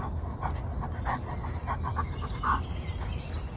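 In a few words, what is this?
dog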